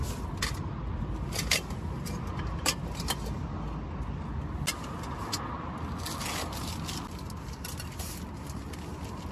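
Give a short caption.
Metal camping cookware (a pot-and-pan set) clinking and knocking as it is handled, in scattered sharp clicks.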